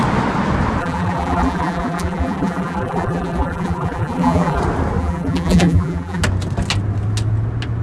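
A car's driver's door being unlatched and opened: one loud click about five and a half seconds in, then several lighter clicks, over a low steady hum and outdoor background noise.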